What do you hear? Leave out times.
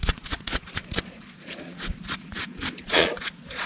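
Gloved hands handling dry leaf litter and soil around a dig hole.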